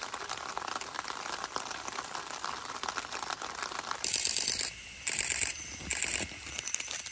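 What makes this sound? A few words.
insects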